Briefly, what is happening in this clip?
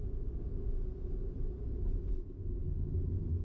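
Steady low rumble of a car's engine and tyres heard from inside the cabin while driving.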